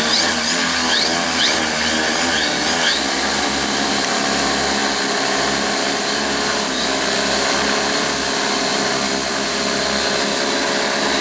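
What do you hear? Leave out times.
Large agricultural spraying multirotor drone with 75 cm (30-inch) propellers in flight close by: a loud, steady drone of its rotors, the pitch wavering slightly as the motors adjust.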